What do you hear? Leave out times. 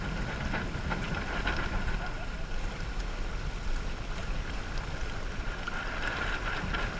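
Wind rumbling on the microphone of a small sailing dinghy under way, with water rushing and splashing along the hull and occasional sharp slaps of spray.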